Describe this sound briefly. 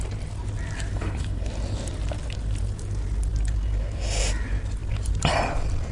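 Close-miked eating of spicy instant noodles: soft chewing, with a few short, loud sucking sounds between bites.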